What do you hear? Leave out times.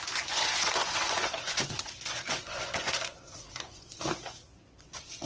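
Clear plastic packaging crinkling as iron-on transfer sheets are handled and slid back into their sleeve.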